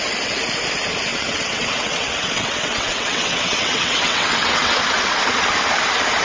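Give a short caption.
Small mountain stream running over rocks.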